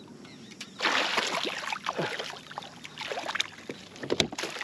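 A hooked redfish thrashing and splashing at the surface beside a kayak, with water slapping as it is brought to the net. The splashing picks up about a second in, and there is one sharp knock near the end.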